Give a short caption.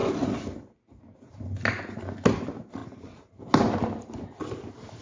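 Cardboard shipping box being opened by hand: packing tape tearing and cardboard flaps scraping in several noisy bursts.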